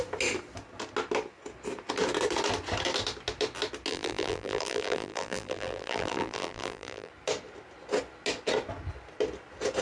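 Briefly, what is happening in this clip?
Thin clear plastic bottle crackling and clicking as it is cut with a scalpel and flexed by hand. The crackles come in irregular bursts with short pauses.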